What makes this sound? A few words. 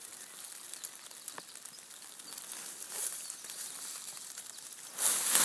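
footsteps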